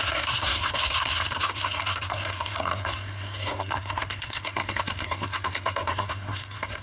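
Wire whisk beating flour into a runny kefir batter in a bowl: a fast, regular run of light clicking and swishing strokes as the wires hit the bowl and stir the liquid, over a low steady hum.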